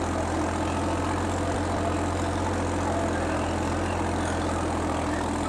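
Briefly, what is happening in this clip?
Swaraj 855 FE tractor's three-cylinder diesel engine running steadily under load while pulling a tillage implement through the soil; its fuel injection pump has been modified and it runs without a turbo.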